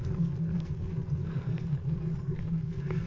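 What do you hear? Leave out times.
Wind rushing over the camera microphone as a Marin Mount Vision mountain bike rolls along a dirt trail, with scattered clicks and knocks from the tyres and bike over rocks and roots.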